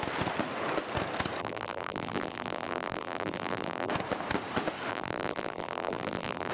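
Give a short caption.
Fireworks display: a dense barrage of aerial shells and rising comets going off, with rapid, overlapping bangs and no let-up.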